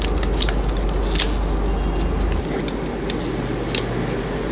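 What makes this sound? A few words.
tattoo machine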